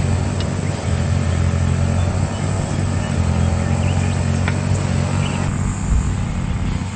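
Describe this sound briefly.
Motorised grass cutter (brush cutter) engine running steadily in the background.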